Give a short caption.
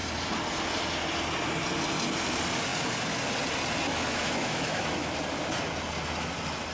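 Plasser & Theurer track maintenance vehicle running on the rails, its diesel engine and wheels growing louder as it comes near.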